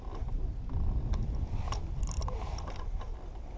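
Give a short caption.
A carp spinning reel being cranked while a hooked carp is played, its gears turning with scattered sharp clicks over a low rumble.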